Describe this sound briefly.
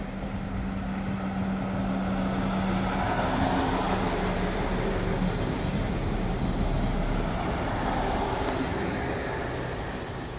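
Two coupled ÖBB class 5047 diesel railcars passing close by: a steady low engine drone.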